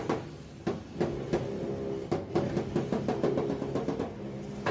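Irregular sharp knocks and taps of dent repair on the sheet-metal bed side of a Dodge Ram 1500, over a steady pitched drone.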